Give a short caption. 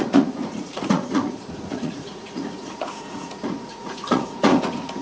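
Kitchen handling noises.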